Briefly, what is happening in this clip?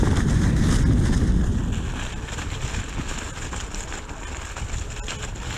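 Wind buffeting a handheld action camera's microphone as it rides along on a Onewheel, mixed with the board's tyre rolling over dry leaves and dirt.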